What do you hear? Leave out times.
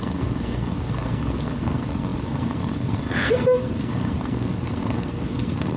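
A tabby kitten purring steadily while being stroked.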